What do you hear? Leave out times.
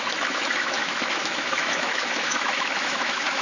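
Creek water running steadily over rocks, an even rushing sound that does not change.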